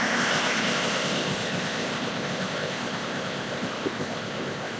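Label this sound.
floodwater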